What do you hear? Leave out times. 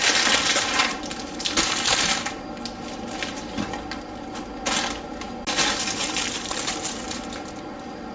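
Rustling and crinkling of a canvas tote bag and plastic produce bags as groceries are unpacked onto a kitchen counter, in several bursts.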